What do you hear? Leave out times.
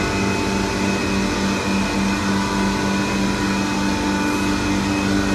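Milking-machine vacuum unit running: a steady mechanical hum with a fast, regular pulsing.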